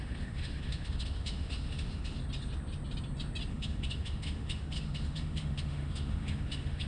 Bird calls, Frogs chirping, in the park
Da’an District, Taipei City, Taiwan, 28 June